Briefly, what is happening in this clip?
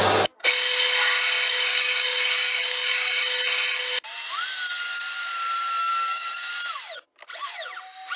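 Small metal lathe drilling a 9.5 mm pilot hole in a part held in its three-jaw chuck. Its motor whine steps and glides up and down in pitch, and the sound breaks off abruptly several times.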